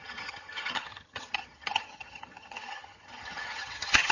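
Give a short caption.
Rustling and crackling of grass stalks and paraglider harness gear being handled close to the microphone.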